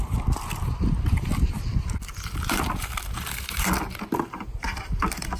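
A plastic ride-on toy tractor being pulled out of its cardboard box: scattered knocks and cardboard rustles, a few sharp ones in the second half, over a low steady rumble.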